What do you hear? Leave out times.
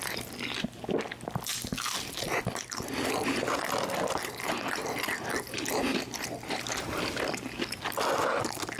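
Close-miked biting and chewing of McDonald's chicken nuggets dipped in cheese sauce: repeated crunchy bites and chewing, one after another with short pauses.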